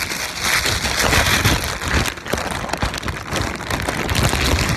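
Plastic bread bag crinkling and rustling as hands open it and handle the bread, a dense crackle with many sharp clicks.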